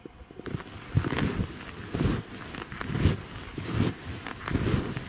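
Wide hunting skis crunching and swishing over wind-packed snow crust, one stride after another at a steady walking pace.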